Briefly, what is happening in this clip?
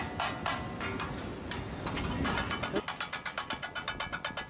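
Katakat being made: two metal chopping blades striking a large metal griddle in a fast, rhythmic clatter as the food is chopped.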